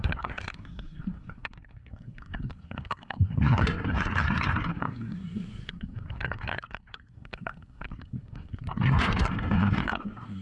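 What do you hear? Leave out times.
Scuba diver breathing through a regulator underwater.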